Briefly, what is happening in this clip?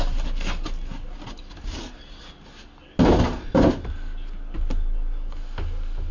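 A sealed cardboard shipping case of trading-card boxes being handled and opened. Cardboard scrapes and plastic wrap crinkles, broken by several sharp knocks and thuds.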